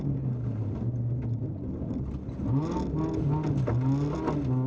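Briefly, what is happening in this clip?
VW Polo 1.4 16v rally car's four-cylinder engine, heard from inside the cabin. The revs fall as the car slows for a bend.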